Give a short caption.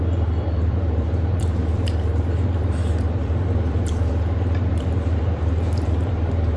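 Close-up eating sounds: fingers mixing and squishing rice and curry on a metal plate, with chewing and scattered soft mouth clicks over a steady low hum.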